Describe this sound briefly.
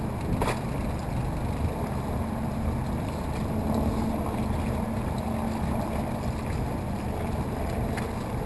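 Motorboat engine running steadily under way, with water and wind noise around the hull.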